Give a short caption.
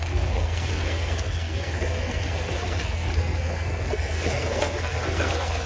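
Small waves washing on a shallow sandy beach.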